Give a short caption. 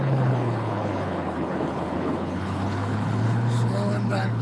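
1989 Ford Probe GT's turbocharged 2.2-litre four-cylinder, heard from inside the cabin, pulling at full throttle in fourth gear, its note climbing slowly and steadily.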